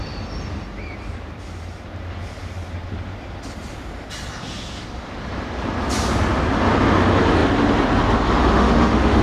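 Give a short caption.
Class 67 diesel-electric locomotive running light engine, its EMD two-stroke V12 diesel humming steadily as it approaches.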